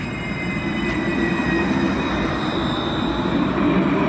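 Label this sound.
tram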